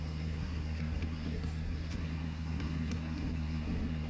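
A mini excavator's diesel engine idling, a steady, even low hum at constant revs. A few faint footstep ticks on the dirt bank sound over it.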